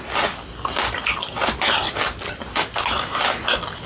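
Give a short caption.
A person chewing and biting crunchy kimchi with the mouth close to the microphone, a continuous run of crisp crunches.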